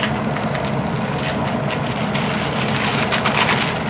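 Paper rustling and crinkling in bursts as a wrapped package is handled and opened, over a steady low background hum.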